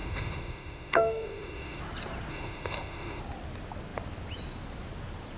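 A single sharp metallic click with a brief ringing about a second in, the bail of a small spinning reel snapping shut after a cast.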